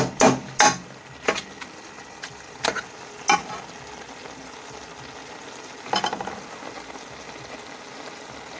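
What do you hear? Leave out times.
Metal spoon stirring chicken mince in a metal pan.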